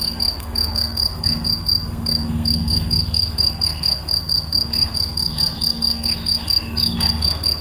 LHoumeau, France - Locust
Locust singing in the grass, along a WW2 abandoned bunker.
May 2018